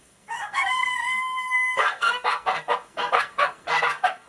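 A hen's loud cackle: one long, drawn-out call that rises and holds steady, then a rapid string of clucks, about five a second.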